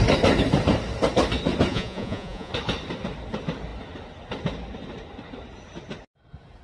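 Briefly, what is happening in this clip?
A train running by on rails, its wheels clicking over the rail joints.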